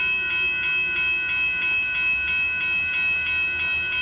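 Railroad crossing warning bell ringing in a fast, even, steady rhythm of about three dings a second while the crossing gates lift after the train has passed.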